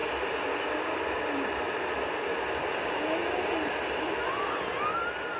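A handheld iTeraCare terahertz wand running, its cooling fan making a steady, even rushing whir.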